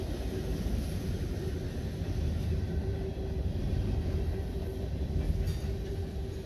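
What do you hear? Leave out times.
Freight cars of a long mixed freight train rolling past close by: a steady rumble of steel wheels on rail.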